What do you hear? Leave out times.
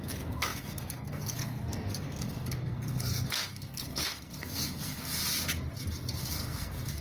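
Irregular knocks, clicks and rustles from handling a room cooler's side frame and wire mesh on a stone floor, over a low steady rumble.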